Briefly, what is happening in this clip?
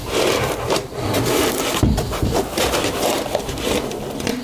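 Foam packing blocks rubbing and scraping against a 3D printer's plastic frame as they are slid off.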